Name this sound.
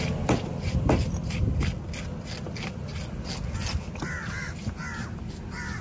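crow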